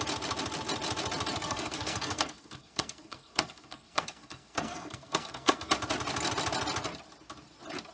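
Home embroidery machine stitching, a steady rapid rattle of the needle that breaks into separate clicks about two and a half seconds in. The rattle resumes near five seconds and breaks into clicks again about seven seconds in. The machine is sewing a small light pink detail (the eye) of an elephant design.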